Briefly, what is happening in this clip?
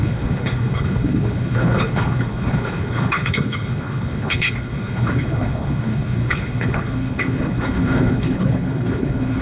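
Diced meat sizzling on a teppanyaki steel griddle while metal spatulas scrape and tap against the hot plate.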